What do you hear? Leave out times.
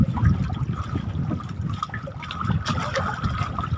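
Small waves lapping and slapping against a wooden outrigger boat on choppy sea water, an irregular wash with scattered light knocks.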